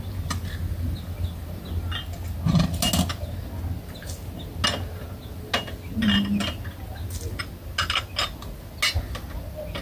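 Scattered light clicks and knocks a second or two apart over a quiet background; a quick cluster of knocks about two and a half seconds in is the loudest.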